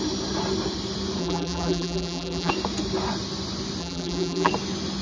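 Creality Ender 3 V3 SE 3D printer running mid-print with a steady hum from its motors and fans. Two short, sharp clicks come from its control knob being pressed, one about two and a half seconds in and one about four and a half seconds in.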